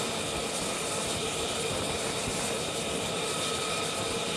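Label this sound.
jet engine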